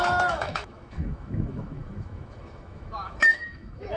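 A baseball bat hitting a pitched ball about three and a half seconds in: one sharp crack with a brief ringing tone, the loudest sound here. Before it, a man shouts near the start.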